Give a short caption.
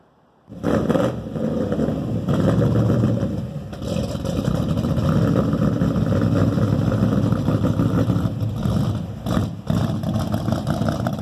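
Lifted square-body Chevrolet 4x4 pickup's engine running through a loud exhaust.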